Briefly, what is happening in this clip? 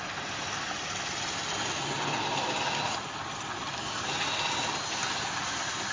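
Wood lathe running while a hand chisel cuts into a spinning wooden spindle: a steady motor hum under the hiss and rasp of the cut.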